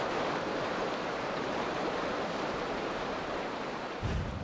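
Steady rush of flowing water from a steaming hot-spring runoff stream, with a brief low thump about three and a half seconds in, fading out near the end.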